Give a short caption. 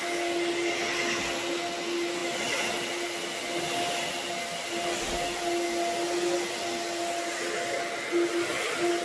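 Anway Clear Trak (Workhorse) upright vacuum cleaner running steadily while pushed back and forth over a rug: a steady motor hum over a rush of air.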